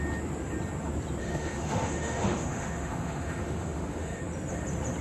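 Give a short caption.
Low, steady rumble of heavy construction machinery at work, an excavator and dump trucks. Insects chirp over it, with a few short high-pitched trills and an occasional knock.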